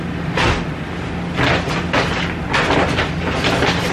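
Plastic bags and clothing rustling in a series of short, irregular scrapes as they are handled, over a steady low hum.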